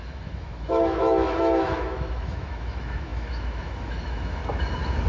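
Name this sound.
freight train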